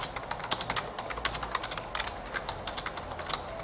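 Typing on a computer keyboard: a quick, irregular run of key clicks, several a second.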